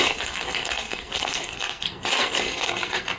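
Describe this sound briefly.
Gift wrapping paper crinkling, crumpling and tearing as a small present is unwrapped by hand.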